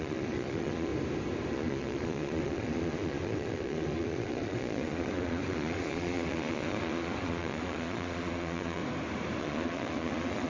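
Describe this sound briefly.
Rebuilt Cummins QSL 8.9 six-cylinder diesel running a generator set at steady governed speed under a load test.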